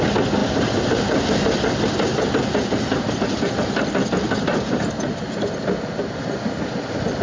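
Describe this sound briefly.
Caterpillar D11R crawler dozer on the move, its Cat 3508B V8 diesel running under the rapid clanking clatter of its steel track chains.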